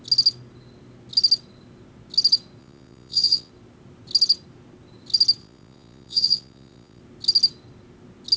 Sound effects > Animals
Zoom H1n, recorded in Colorado, Cricket recording